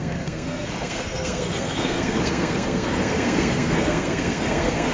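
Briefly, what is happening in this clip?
Busy street-market din.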